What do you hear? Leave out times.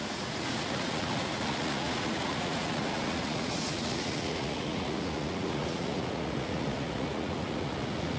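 Flood water from a karst spring pouring out of a rock opening and cascading down a rocky torrent bed: a loud, steady rush of white water.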